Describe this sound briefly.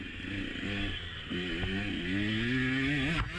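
Husqvarna 125 two-stroke motocross bike's engine revving hard and dropping back again and again as it is ridden round a dirt track.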